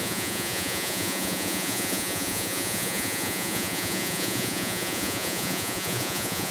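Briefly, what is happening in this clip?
Märklin H0 analog model train running on the layout.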